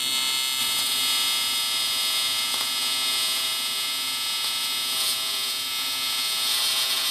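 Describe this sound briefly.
TIG welding arc on aluminum, running as a steady AC buzz.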